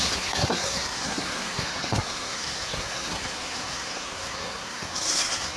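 Steady rushing of water running into a pond over a small ledge, with a few short knocks and a brief gust of wind on the microphone about five seconds in.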